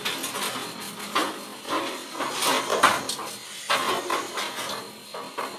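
Irregular rustling, scraping and light knocks of stiff insulated cables being handled and pushed around inside a steel electrical panel, fading toward the end.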